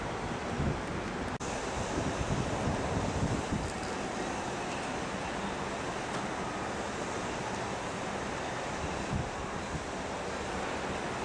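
Wind buffeting the microphone: a steady rushing noise with a gusty low rumble, over distant jet airliner engine noise. A brief break about one and a half seconds in.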